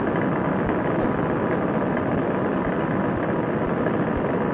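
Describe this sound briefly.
Paramotor engine and propeller droning steadily in flight.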